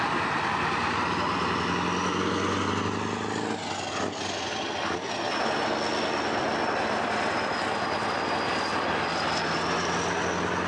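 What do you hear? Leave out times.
Scania R500 truck's V8 diesel running through an open straight-pipe exhaust as the truck rolls slowly, a steady low engine note with a high whine that slowly rises and falls.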